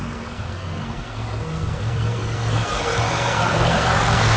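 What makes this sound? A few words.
shed mover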